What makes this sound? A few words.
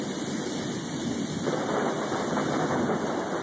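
rain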